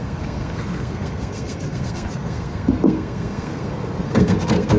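Ice frozen on a car being scraped off, with scratchy rubbing strokes about three seconds in and a short run of them near the end.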